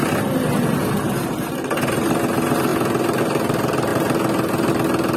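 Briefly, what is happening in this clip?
A motor running steadily with an even, low hum.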